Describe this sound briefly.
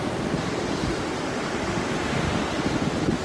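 Sea surf washing on a beach, a steady noise, with wind buffeting the microphone.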